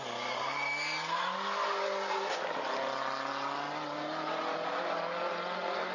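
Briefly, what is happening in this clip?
Fiat Uno Turbo's engine under hard acceleration on a slalom run.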